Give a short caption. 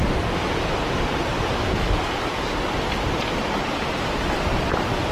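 Steady rush of water spilling over a small weir, with wind buffeting the microphone now and then.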